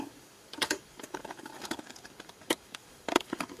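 A screwdriver working the screws of an HP 3400A voltmeter's metal case to free its cover: a string of sharp, irregularly spaced clicks and taps, about eight in all.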